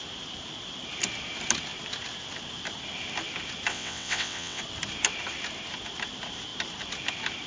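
Hand screwdriver turning a screw into the RV screen door's metal frame: a run of irregular sharp clicks and ticks, some louder than others.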